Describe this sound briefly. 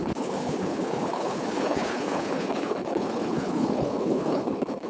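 Small sea waves washing and breaking over shoreline rocks, with wind rumbling on the microphone.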